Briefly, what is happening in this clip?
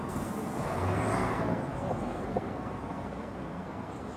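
Bus engines running and moving off.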